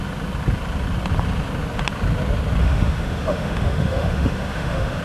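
Land Rover engine idling: a steady low rumble, with faint voices over it. It cuts off abruptly just before the end.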